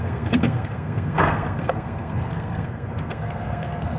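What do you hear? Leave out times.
A car's engine and road hum, low and steady, heard from inside the cabin.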